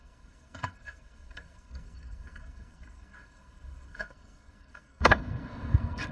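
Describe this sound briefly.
Skateboard on concrete: faint rolling with scattered clicks of the board.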